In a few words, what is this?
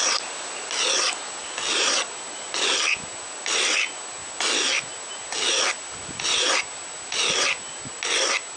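whetstone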